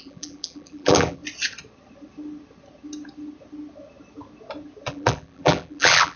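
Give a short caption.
Irregular clicks and clatter of a screwdriver and small parts on a workbench as screws are driven down on the capacitor clamps inside an electric fence charger.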